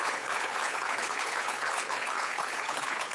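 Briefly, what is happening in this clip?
Audience applauding, a dense, steady clapping that holds for the whole stretch.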